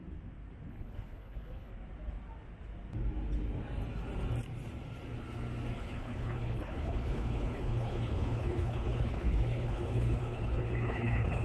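A heavy vehicle rumbling steadily with a low engine or motor drone, growing louder about two and a half seconds in and holding there.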